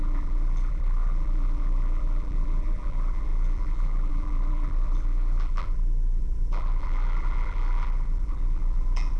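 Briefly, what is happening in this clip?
Electric hand mixer running steadily with its beaters in a bowl.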